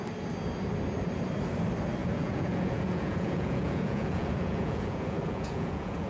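JR E231 series 0 commuter train running, with the rumble of wheels on rail and the drivetrain. The noise grows louder over the first couple of seconds, then holds steady.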